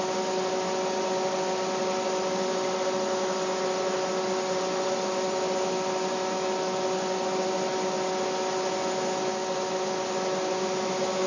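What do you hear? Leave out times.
Steady hiss of a compressed-air paint spray gun spraying finish onto a guitar body, over a constant machine hum of several steady tones.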